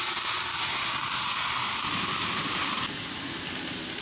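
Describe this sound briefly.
N-gauge model train running on plastic track.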